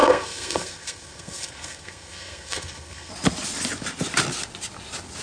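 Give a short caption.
Cardboard packaging being handled: rustling and scattered clicks as a paper sleeve slides off a small cardboard box and its lid is opened.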